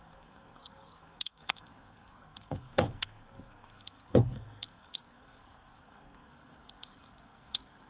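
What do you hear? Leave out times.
Red Victorinox Swiss Army knives being handled and set down on a wooden table: irregular metallic clicks, rattles and knocks, a few louder thuds among them, over a steady faint high-pitched tone.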